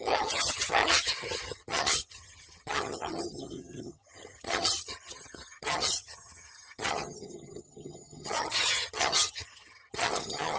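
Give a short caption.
A Kangal dog barking repeatedly in bouts close to the microphone, an angry, warning bark.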